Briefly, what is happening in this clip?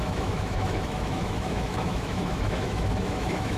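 Replica NZR Model T Ford railcar running along the line, heard from inside the cab: its engine runs steadily while the wheels click over rail joints and points.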